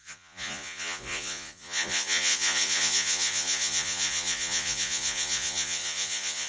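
320-grit sandpaper on a small block, rubbed by hand in quick back-and-forth strokes across the flat of a steel cleaver blade. A few light scrapes at first, then from about two seconds in a steady run of rapid strokes, several a second.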